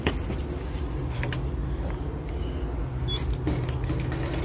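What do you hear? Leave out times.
Scattered light clicks and rattles of a multimeter and its test leads being handled, over a steady low outdoor rumble.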